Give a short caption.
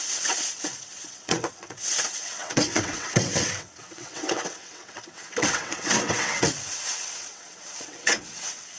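Groceries unpacked from a plastic shopping bag and stowed in wooden cabinets: the bag rustling, with clinks and knocks of cans and containers.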